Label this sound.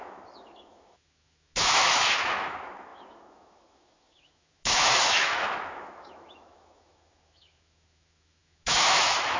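rifle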